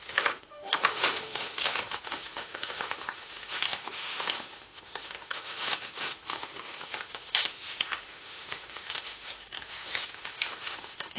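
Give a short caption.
Paper rustling and crinkling in short, irregular strokes as tags and paper inserts are handled and pulled from a pocket in a handmade junk journal.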